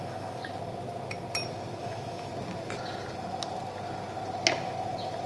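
A few light clicks and clinks of metal espresso-press parts and a small scale being handled and set in place on a manual lever press, the loudest about four seconds in, over a faint steady background hum.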